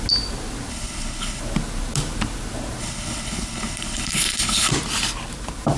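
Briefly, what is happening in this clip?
Keys of a Casio FX-795P pocket computer being pressed: irregular clicks.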